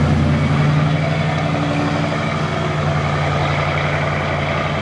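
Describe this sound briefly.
Heavy emergency vehicle's engine idling with a steady low hum.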